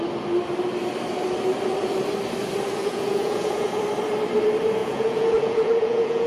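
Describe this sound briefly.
Taiwan High Speed Rail 700T bullet train pulling out along the platform, its electric traction motors giving a whine that rises steadily in pitch as it gathers speed, over the rumble of the moving cars.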